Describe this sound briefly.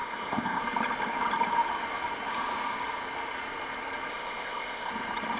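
Underwater sound of a scuba dive: a steady hiss of water against the camera housing.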